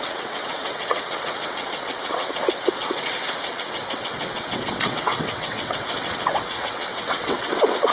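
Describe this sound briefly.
Hissing spray of a garden-hose sprinkler's water jet, with a dog snapping and biting at the stream and making short mouth and breath sounds.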